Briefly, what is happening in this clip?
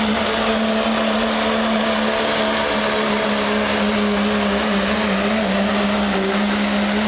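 Diesel pickup truck at full throttle dragging a pulling sled, under heavy load.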